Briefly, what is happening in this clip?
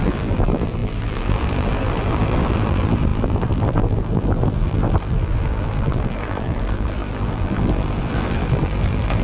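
Wind noise buffeting the microphone as a mountain bike rolls fast down a dirt and gravel trail, with tyre noise and frequent small knocks and rattles from the bike over rough ground.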